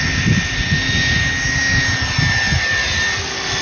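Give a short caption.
Gaui Hurricane 550 electric RC helicopter in flight: a steady high whine from its motor and drive gears with rotor blade noise, wavering and gliding in pitch as it manoeuvres.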